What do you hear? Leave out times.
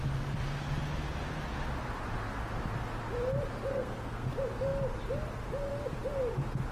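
A bird cooing.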